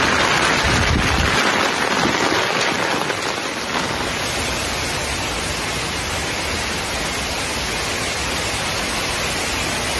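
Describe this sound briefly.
Heavy rain falling steadily, a continuous hiss of drops on grass, leaves and a wooden deck.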